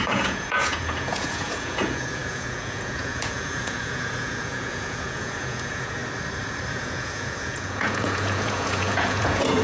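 Wooden spoon stirring a thick curry sauce in a metal frying pan, knocking sharply against the pan a few times in the first seconds, the loudest knock a little under a second in. Then a steady low simmering hiss from the sauce reducing on a high gas flame, and near the end a couple of knocks as the glass pan lid is handled.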